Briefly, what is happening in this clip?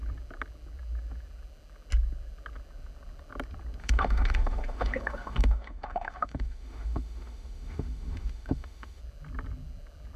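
Underwater water noise picked up by a submerged camera: a steady low rumble of moving water with scattered small clicks and knocks.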